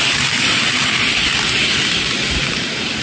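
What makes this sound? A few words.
model train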